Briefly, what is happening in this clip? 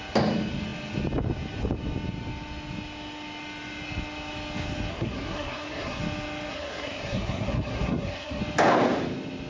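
Waste steriliser plant machinery running with a steady hum while its treatment drawer tips back down.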